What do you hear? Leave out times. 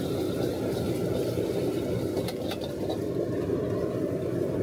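Commercial gas wok stove running: a steady, loud roar from the burner and extractor hood.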